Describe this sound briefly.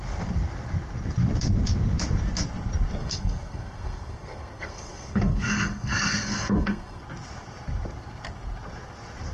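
Scattered knocks and clicks as a branch blank is fitted between centres and the tool rest is set on a small benchtop wood lathe.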